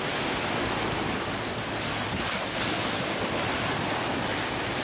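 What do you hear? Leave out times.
Steady rushing noise of wind and water, with wind buffeting the microphone.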